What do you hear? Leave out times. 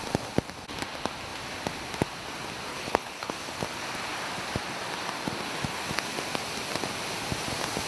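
Steady rush of rain and muddy floodwater on a street as cars drive through it, throwing up wakes, with irregular sharp ticks of raindrops landing close to the microphone.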